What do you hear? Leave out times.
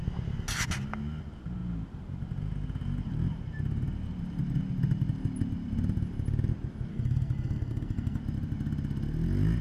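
Trials motorcycle engine running at low revs and blipped up and down as the bike is worked over rocks.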